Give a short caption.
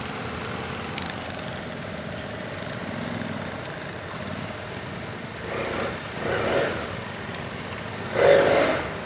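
BMW F 800 GS parallel-twin engine running steadily at idle.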